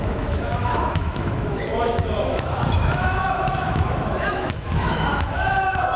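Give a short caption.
Volleyballs being hit and bouncing on a sports-hall floor, many sharp thumps at irregular intervals, with indistinct chatter of young players throughout.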